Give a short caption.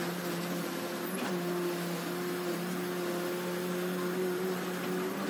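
Case 580 Super R backhoe loader's diesel engine running steadily under hydraulic load as the backhoe digs, heard from the cab, its note dipping and wavering now and then as the arm works. A few short knocks sound over the engine.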